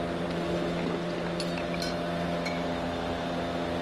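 A machine running with a steady, loud hum of several constant tones. A few light metal clicks come from brake pads and hardware being handled.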